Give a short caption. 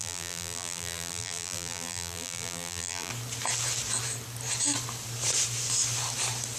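A young baby's quiet, snuffly breathing, with several short wheezy breaths and little snorts.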